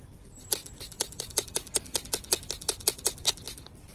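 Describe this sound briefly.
Trigger spray bottle squirting liquid onto a tire tread: short spritzes.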